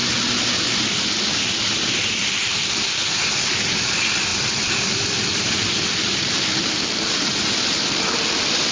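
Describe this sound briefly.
Wind rushing over the rider and camera at highway speed, with the 2011 Yamaha R6's inline-four engine running at a steady cruise underneath.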